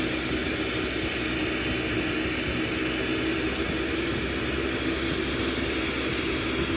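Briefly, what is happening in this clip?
Glassblowing bench torch burning steadily: a constant rushing hiss with a steady low hum beneath it.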